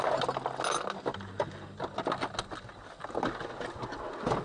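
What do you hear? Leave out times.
Car crash heard from inside the car.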